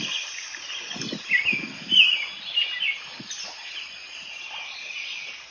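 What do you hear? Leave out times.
Small birds chirping and calling in quick, short high notes throughout.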